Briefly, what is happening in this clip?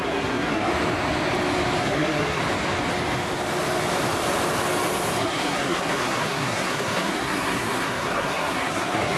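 A Trenitalia Intercity passenger train's coaches rolling past at speed: a steady rumble of steel wheels on the rails with faint clickety-clack.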